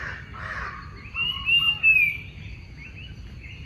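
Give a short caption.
Forest birds chirping, with repeated short downslurred whistles over a faint steady high buzz.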